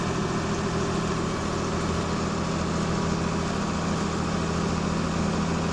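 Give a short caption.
Tractor and corn planter running in the field, heard outdoors beside the planter's row units as a wide hissing rush.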